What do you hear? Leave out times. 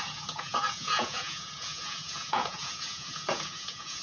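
Spice masala with ginger-garlic paste frying in oil in a metal kadhai, sizzling steadily while a metal spoon stirs and scrapes against the pan in irregular strokes.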